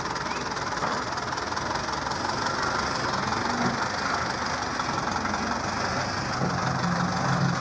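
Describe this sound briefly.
Belarus tractor's diesel engine running steadily as its front loader pushes a trolley loaded with bricks, the engine note firming up briefly a few times.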